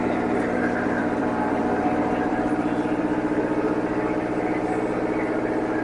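Riverboat's engine running with a steady, even hum while the boat manoeuvres alongside another vessel to moor.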